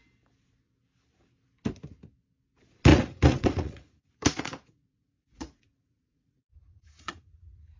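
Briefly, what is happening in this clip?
Palette knife mixing and tapping thick paint on a palette: scattered light clicks and scrapes over a low steady hum.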